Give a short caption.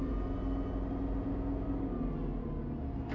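Kubota tractor's diesel engine running steadily at high rpm under load, with the PTO-driven snow blower engaged, heard from inside the cab.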